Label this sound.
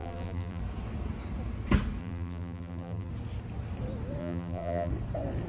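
puppy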